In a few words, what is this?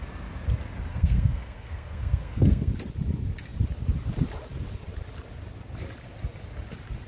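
wind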